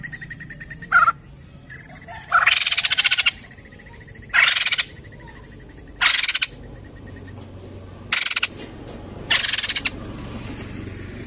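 White-crested laughingthrush giving a series of harsh, rapidly pulsed rattling calls. There are about seven bursts, each under a second long, spaced one to two seconds apart.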